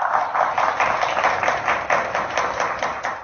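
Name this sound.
applause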